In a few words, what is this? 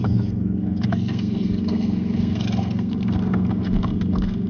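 trolling motor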